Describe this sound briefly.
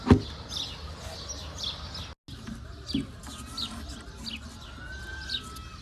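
Cordless power drill driving a screw into a wooden plank.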